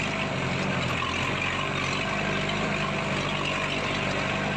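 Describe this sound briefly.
Off-road vehicle engine running steadily at low revs while crawling up a rough dirt hill track.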